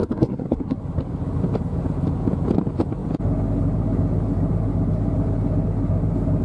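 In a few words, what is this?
ship engine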